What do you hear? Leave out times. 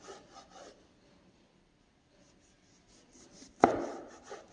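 Kitchen knife slicing a tomato on a cutting board.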